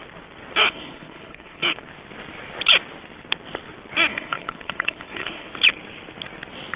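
Black stork chicks calling from inside their eggs, which is the sign that hatching is close: five short calls about a second apart, the third the loudest. Small clicks come in between, in the second half.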